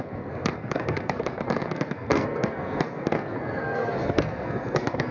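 Aerial firework shells bursting in quick, irregular succession: sharp bangs, a couple a second, over a continuous rumble and crackle.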